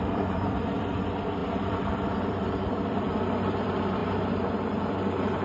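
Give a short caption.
Sikorsky helicopter hovering with a load slung on a long line, its rotor and engine giving a loud, steady drone.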